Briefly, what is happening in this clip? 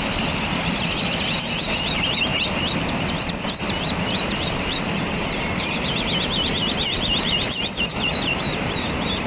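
Birds singing with chirps and a quick trilling call.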